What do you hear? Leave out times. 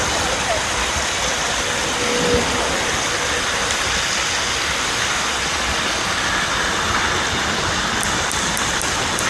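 Steady hum of city road traffic, an even noise with no single sound standing out.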